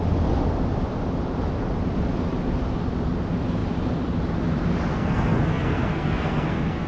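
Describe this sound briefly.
Ocean surf breaking and washing up on a sandy beach, swelling with each wave set.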